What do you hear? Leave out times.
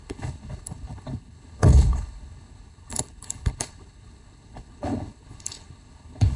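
Stiletto heels of Buffalo London leather boots knocking down on a hard floor among broken pencil splinters.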